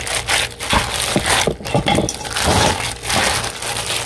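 Banana bread dough being mixed and kneaded by hand in a stainless steel bowl, the hand in a thin plastic glove: irregular crinkling of the glove with soft squishing of banana and dough.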